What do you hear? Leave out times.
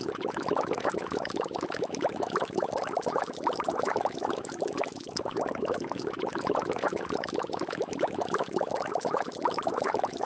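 Water bubbling and splashing steadily: a dense, unbroken crackle of many small droplets.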